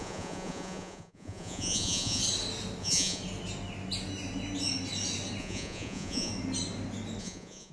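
Many quick, high-pitched animal chirps, overlapping at different pitches, over a steady low hum; the sound cuts off suddenly near the end.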